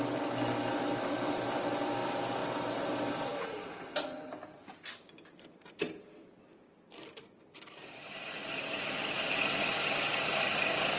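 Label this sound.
milling machine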